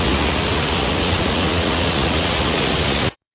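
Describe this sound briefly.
Loud, steady rush of a waterfall's whitewater tumbling over boulders.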